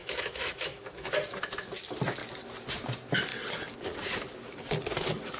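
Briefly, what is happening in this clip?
Many small, quick, irregular metallic clicks and scrapes as a PL-259 coax plug is fitted to the crystal radio's chassis-mount socket and its knurled coupling ring is threaded on by hand.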